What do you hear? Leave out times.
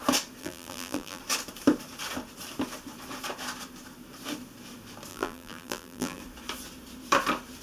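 Hands handling a sewn paper text block and cloth spine tapes on a cutting mat: scattered sharp taps and clicks with soft paper rustling between them. A faint steady hum runs underneath.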